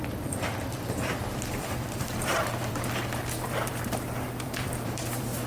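Hoofbeats of a paint horse moving under a rider on the soft dirt footing of an indoor arena: muffled, uneven footfalls, with one louder knock about halfway through.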